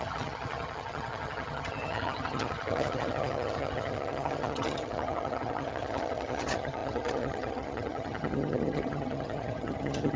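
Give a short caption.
Motorcycle engine running as the bike is ridden slowly, with wind and road noise on the handlebar-mounted microphone.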